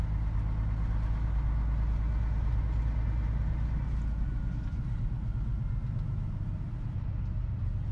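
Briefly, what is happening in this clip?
Diesel engine of a Mitsubishi Fuso Aero Star KC-MP747 city bus heard from inside the cabin, running under load with a heavy low rumble and faint whine.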